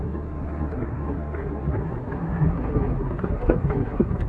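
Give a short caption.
Tall dry grass and weeds rushing and scraping against the body of a Škoda Felicia as it pushes through them, heard from inside the cabin over the low drone of the engine. The rushing swells and fades several times.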